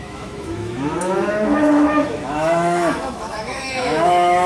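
A cow mooing close by: three calls, the last one the longest.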